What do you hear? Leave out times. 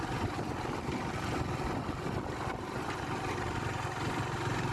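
Yamaha YBR 125's single-cylinder four-stroke engine running steadily as the motorcycle is ridden along the road.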